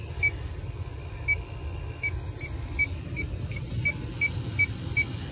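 Inficon D-TEK 3 refrigerant leak detector beeping in manual mode, short high beeps about once a second at first, then about three a second from roughly one and a half seconds in. A low, steady rumble runs underneath.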